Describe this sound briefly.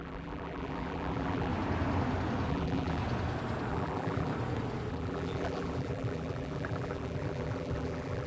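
A car engine running.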